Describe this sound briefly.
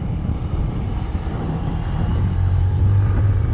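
Benelli BN 125's single-cylinder 125 cc engine running under way.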